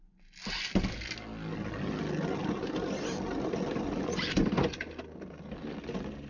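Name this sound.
spinning top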